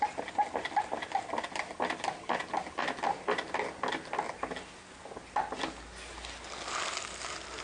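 One-handed trigger bar clamps being ratcheted tight on a wooden plank: a quick, even run of clicks, about three a second, for roughly five seconds, then two more clicks a little later. Cloth rustles against the microphone near the end.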